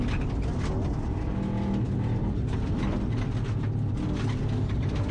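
Subaru WRX rally car's turbocharged flat-four engine running hard under load, heard from inside the stripped, caged cabin, with loose gravel ticking against the underbody throughout.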